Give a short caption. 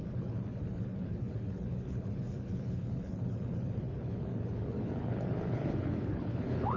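Car engine running steadily.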